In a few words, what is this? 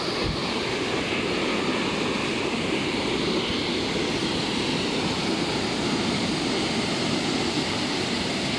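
waterfall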